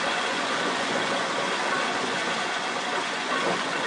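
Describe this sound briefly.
Heizohack 6300 wood chipper running steadily under load, its toothed feed roller drawing a mass of brushwood and branches in to be chipped. The sound is a loud, even mechanical din with the tractor engine driving it underneath.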